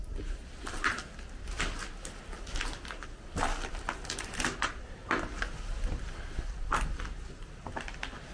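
Footsteps crunching over rubble and debris: irregular crunches and cracks, the sharpest about half a second in and around six and a half seconds in.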